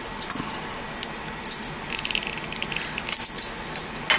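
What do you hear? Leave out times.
Light metallic clicks and ticks from diagonal cutters and a twist-lock plug being handled.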